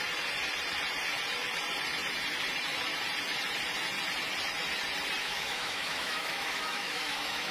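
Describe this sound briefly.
Sawmill band saw ripping lengthwise through a large log: a loud, unbroken hissing noise of the blade cutting the wood.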